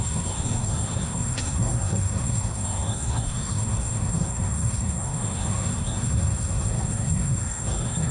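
Steady high-pitched drone of forest insects, with faint short chirps recurring every second or two and one sharp click about a second in, over a low rumble.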